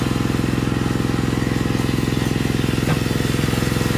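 Engine powering a rebar cutting machine, running steadily with a fast, even pulse.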